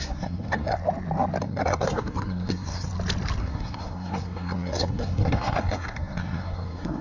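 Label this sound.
water splashing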